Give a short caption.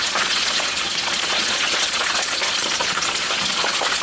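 Cornstarch-coated tilapia fillet pieces deep-frying in hot oil: a steady, dense sizzle and crackle. This is the first frying, which cooks the fish to about 70%.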